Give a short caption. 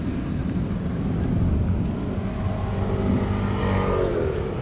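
Steady road traffic: cars and vans running along a busy city avenue.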